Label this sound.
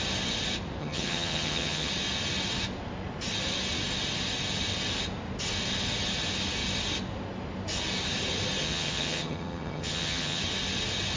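welding arc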